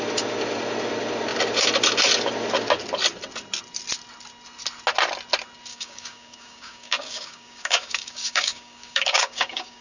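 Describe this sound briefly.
Hand-tool work at a wooden workbench: irregular clicks, knocks and short scrapes as screws, tools and bar clamps are picked up, set down and worked.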